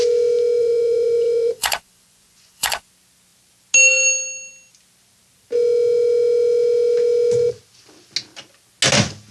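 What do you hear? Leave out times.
Telephone ringback tone heard faintly from the rotary phone's handset.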